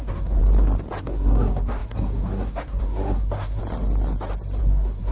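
Two small grey blocks rubbed and scraped right up against a stereo recorder's microphones, making a run of irregular scratchy strokes over a deep rumble.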